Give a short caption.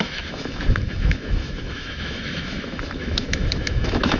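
Giant Trance mountain bike being ridden over dirt singletrack: a steady low rumble of tyres on the trail.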